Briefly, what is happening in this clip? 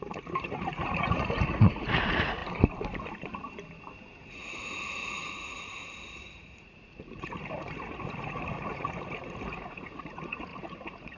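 Scuba diver breathing through a regulator underwater, in a slow, regular cycle.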